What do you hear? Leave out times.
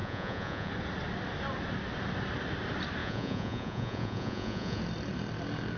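Busy street ambience: steady traffic with engines running and indistinct voices of people nearby.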